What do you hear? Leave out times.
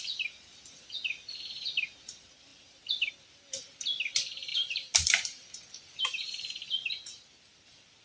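Small bird chirping.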